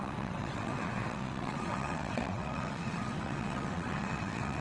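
Fire-truck engines idling with a steady low rumble, and one sharp click about two and a half seconds in.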